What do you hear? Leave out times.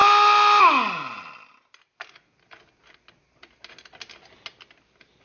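Ingersoll Rand 2235TiMAX half-inch air impact wrench hammering on a dirt bike axle nut in short bursts, with no power, which the owner blames on a restrictive air fitting starving it of air.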